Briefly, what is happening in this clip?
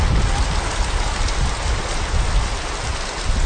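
Heavy rain falling onto flooded ground and standing water, a dense even hiss.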